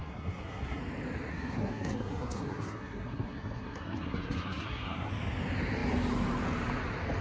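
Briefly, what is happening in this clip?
Road traffic.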